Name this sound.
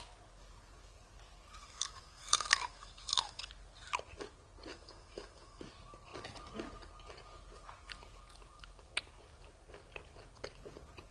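chewing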